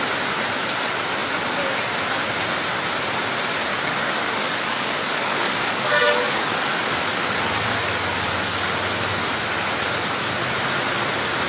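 Heavy rain pouring steadily onto waterlogged streets, a constant hiss. About six seconds in, a single short vehicle horn toot cuts through it.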